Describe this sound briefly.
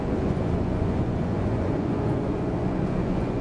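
Steady low rumble and hum of a SEPTA Broad Street Subway train standing at the station platform, even in loudness throughout.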